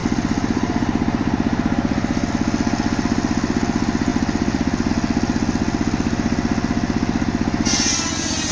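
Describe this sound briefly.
Engine of a mobile circular sawmill running steadily with a fast, even pulse.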